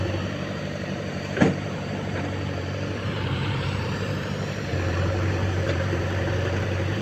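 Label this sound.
tractor engine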